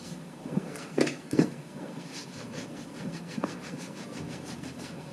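Rusty bike chain scrubbed with a stiff plastic-bristle chain brush in quick short strokes, then rubbed in a cloth rag, with a couple of sharper knocks about one to one and a half seconds in.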